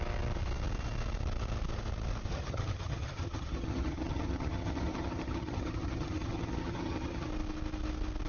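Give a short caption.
Air-cooled VW Type 1 flat-four engine of a Beetle pulling hard on the road.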